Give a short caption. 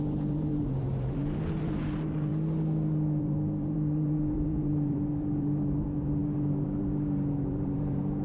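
Sea-Doo Explorer Pro personal watercraft's three-cylinder Rotax engine running under way, its pitch dipping and picking up again several times as the throttle is eased and reopened. Hiss of water spray off the hull over it.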